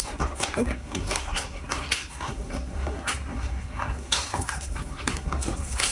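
Close-miked chewing and crunching of crisp fried quail, with wet mouth smacks coming as a dense, irregular run of crackly clicks.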